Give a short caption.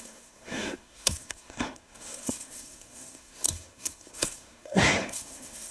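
Leafy branches rustling in short bursts, with irregular sharp snaps and clicks of twigs being broken, as brush is handled and worked into a blind.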